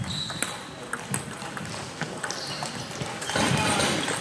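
Table tennis rally: the ball knocking back and forth off the bats and the table in irregular sharp clicks, with a louder, noisier stretch about three and a half seconds in.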